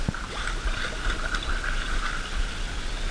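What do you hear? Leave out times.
Water sloshing and splashing close to the camera at the surface, a steady wash of noise over a constant low rumble.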